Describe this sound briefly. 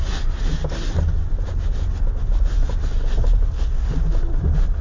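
Pickup truck driving slowly over a washed-out gravel road, heard from inside the cab: a steady low rumble of engine and tyres.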